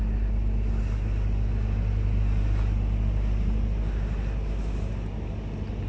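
Steady low rumble and hiss of outdoor background noise, with a constant low hum and a few brief soft rustles or scuffs every second or two.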